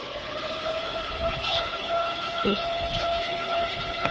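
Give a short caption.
Fire siren winding up.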